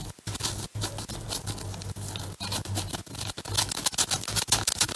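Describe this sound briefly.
Paper sachet of baking powder being shaken and tapped over a sieve of flour.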